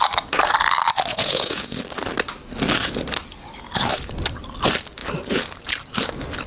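Close-miked crunching and chewing of crispy chips, a run of irregular sharp crunches.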